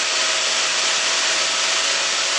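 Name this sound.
angle grinder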